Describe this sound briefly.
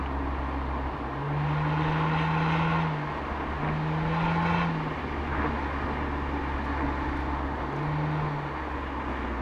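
Toyota Altezza's 1G-FE inline-six through an Apexi aftermarket exhaust, heard at the tailpipe while driving. The exhaust note rises and gets louder in several stretches of throttle, dropping back between them to a quieter, lower hum as the driver eases off for the bends.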